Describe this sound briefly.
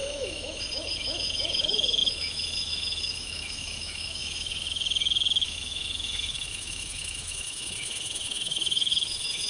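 Night woodland ambience of insects chirping.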